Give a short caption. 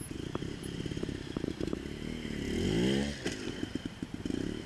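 Trials motorcycle engine blipping and revving as the bike climbs over rocks.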